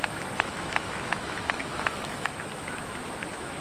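Spectators applauding as the fireworks end: one person close by claps steadily about three times a second, with scattered fainter claps from others. The clapping thins out and dies away about halfway through.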